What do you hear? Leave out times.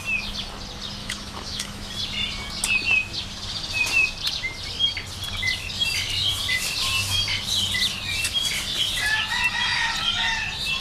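Dense light crackling and rustling.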